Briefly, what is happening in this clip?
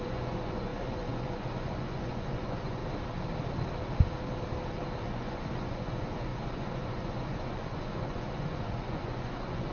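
Steady low hum of an SUV idling with its ventilation fan running, heard from inside the cabin.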